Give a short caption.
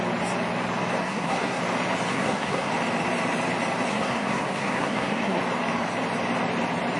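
Monarch 10EE lathe running.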